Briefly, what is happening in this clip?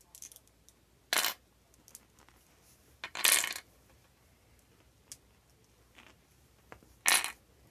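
Flat glass mancala stones clinking as small handfuls are dropped into the pits of a dark wooden mancala board: a few light clicks.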